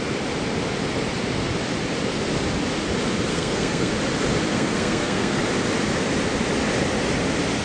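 Steady wash of ocean surf on a beach, cutting off suddenly near the end.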